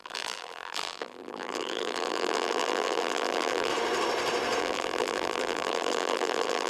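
Stand mixer with a wire whisk attachment starting up, its motor whine rising to speed and then running steadily, whipping egg whites and sugar toward soft peaks. A couple of knocks come just before the motor starts.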